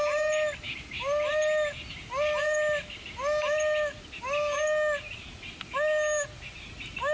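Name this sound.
African wild dog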